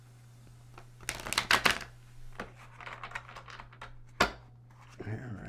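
A tarot deck being shuffled by hand: a quick run of card clicks about a second in, then scattered flicks, and one sharper snap of the cards about four seconds in.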